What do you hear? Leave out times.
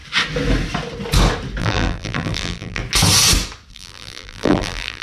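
Scattered light metal knocks and clanks as parts are worked into place.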